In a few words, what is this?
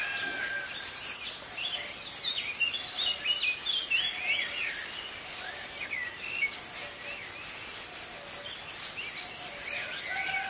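birds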